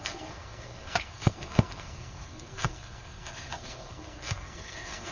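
Steel shovel blade striking and scraping into a pile of wet sand-and-cement mix while hand-mixing mortar: several sharp, irregular strikes.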